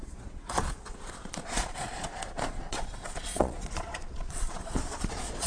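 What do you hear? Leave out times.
Cardboard box flaps and a foam packing insert being handled and pulled out: irregular rustling and scraping with scattered sharp clicks and knocks.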